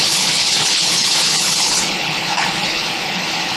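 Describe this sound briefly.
A steady background hum.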